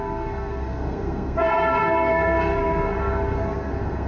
Darker outside, the barks of the dog gets louder...
Pavia, Italy, 23 October 2012